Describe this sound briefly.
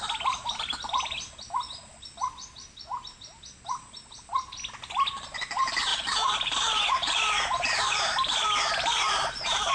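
White-breasted waterhen calling.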